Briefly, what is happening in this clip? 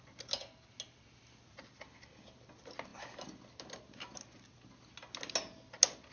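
Needle-nose pliers clicking and tapping on a fuel-line hose clamp and the carburetor's metal parts as the clamp is worked back on: faint, irregular small clicks.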